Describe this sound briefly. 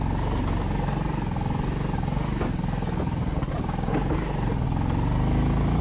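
A vehicle's engine running on the move.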